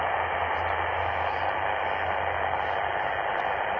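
Shortwave receiver in upper-sideband mode tuned to 2056 kHz, giving only steady hiss and static with no readable signal, over a low hum.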